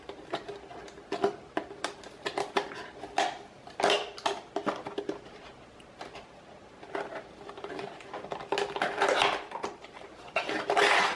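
Fingers picking, tapping and scratching at a small cardboard CPU retail box, a scatter of short clicks and scrapes. Near the end a longer rustling scrape of cardboard as the box opens and the inner cardboard tray slides out.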